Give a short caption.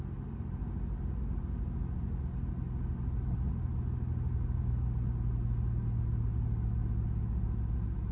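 2006 Dodge Charger R/T's 5.7-litre HEMI V8 running steadily under way, heard from inside the cabin over road noise.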